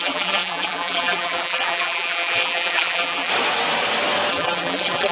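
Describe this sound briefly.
Samsung SC4520 vacuum cleaner running steadily: an even rushing of motor and airflow with a faint whine, noticeable but not very loud.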